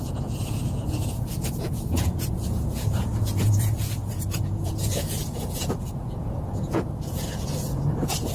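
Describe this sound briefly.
Black plastic nursery pots handled and set down on a plastic table.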